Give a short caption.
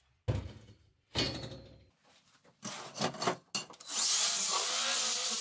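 An abrasive chop saw cuts steel angle and winds down, its pitch falling. Cut steel pieces clank and knock as they are handled.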